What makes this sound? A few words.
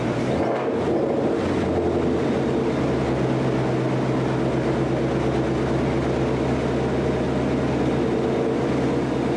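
car engine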